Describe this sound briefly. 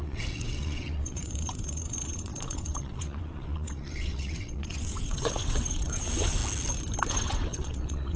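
Steady wind rumbling on the microphone.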